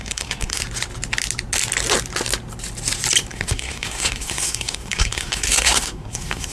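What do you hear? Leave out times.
Baseball trading cards being handled and sorted into stacks on a table: dry rustling of card stock in quick, irregular strokes, some louder than others.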